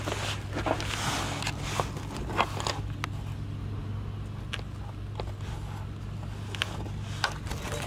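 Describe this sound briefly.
Scraping, rustling and scattered sharp clicks of a camera being handled and repositioned under a van, over a steady low hum.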